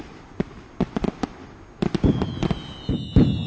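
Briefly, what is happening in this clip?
Aerial fireworks shells bursting with booms and crackling.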